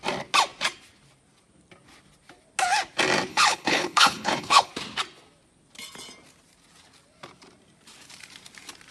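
Hacksaw cutting a plastic pipe: quick back-and-forth strokes, each with a squeal, in two runs, one ending about a second in and another from about three to five seconds in. Faint scraping follows near the end.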